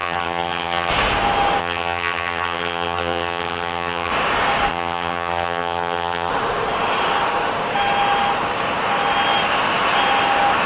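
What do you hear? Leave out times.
Jet airliner engines running steadily on the ground.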